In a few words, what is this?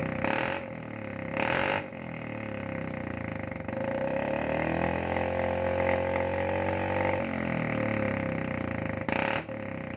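motorcycle exhaust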